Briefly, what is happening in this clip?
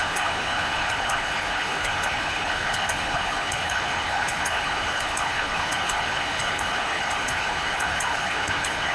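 Steady machine hum made of several steady tones, with a fast, regular ticking running through it.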